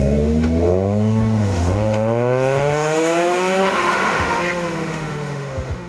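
Car engine revving hard as a car accelerates away: its pitch climbs, dips briefly about two seconds in, climbs again, then falls and fades near the end.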